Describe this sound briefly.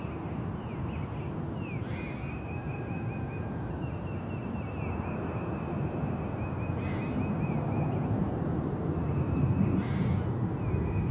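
Wild birds in a spring forest.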